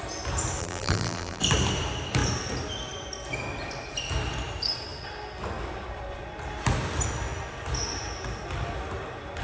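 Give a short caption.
Basketball being dribbled on a hardwood gym floor, with repeated low bounces and a few sharper thumps, while sneakers squeak on the court in short high-pitched chirps during one-on-one play.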